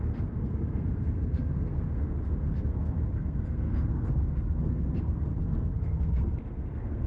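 A car driving along a road, heard from inside the cabin: a steady low rumble of engine and tyre noise, with scattered faint ticks.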